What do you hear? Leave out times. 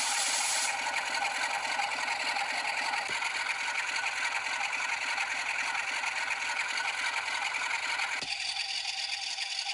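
Recorded Class 47 diesel locomotive engine sound (Sulzer 12LDA28 twelve-cylinder) from a model-railway DCC sound decoder, running steadily through a series of small model-locomotive speakers.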